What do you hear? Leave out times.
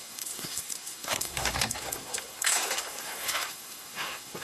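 Hot spring water running and trickling through concrete channels and pipes, as a steady rush.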